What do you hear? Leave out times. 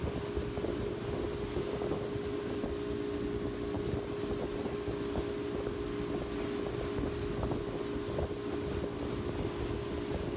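Motorboat engine running steadily under way, with wind buffeting the microphone.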